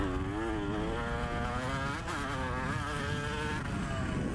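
2015 KTM 125 SX two-stroke engine being ridden hard, its pitch rising and falling as the throttle is worked, with wind rushing over the microphone.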